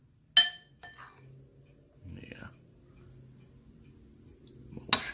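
A ceramic spoon clinking against a ceramic soup bowl while stirring, one ringing clink about half a second in and another near the end, over a low steady hum.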